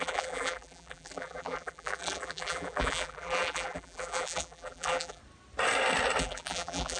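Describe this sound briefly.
A red patent leather clutch with a gold metal frame and gold link chain strap being handled: the chain links jangle and clink, with sharp clicks and rubbing against the hard frame and glossy leather. It comes in irregular bursts with short pauses between.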